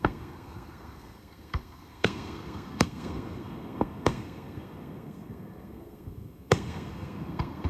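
Distant aerial fireworks shells bursting: about nine sharp reports at irregular intervals, the loudest about a second and a half before the end.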